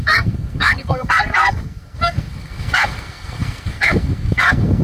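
A dog barking in short, sharp, high yaps while playing, about seven barks spread irregularly, some in quick pairs.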